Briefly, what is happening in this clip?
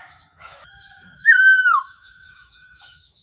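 Black-throated laughingthrush singing.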